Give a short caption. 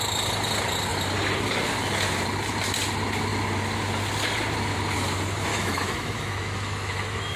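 Diesel engine of a Cat excavator running steadily while it breaks up a wood-frame house, with repeated crashes and cracks of splintering lumber and falling debris.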